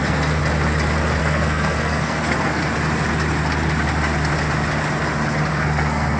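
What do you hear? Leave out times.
Kubota DC-70 rice combine harvester running while it harvests, its diesel engine giving a steady low note.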